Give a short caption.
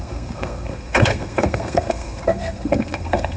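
Plastic wiring-harness plugs being unlatched and pulled from the back of a factory car radio: a few scattered sharp clicks and rattles.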